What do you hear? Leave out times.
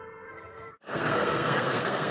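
Indian Railways express trains running past at speed, in separate clips that break off abruptly: first a train horn sounding as a train approaches.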